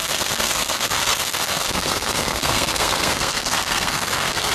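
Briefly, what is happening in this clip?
Kimchi stir-fry sizzling in a frying pan as it is stirred.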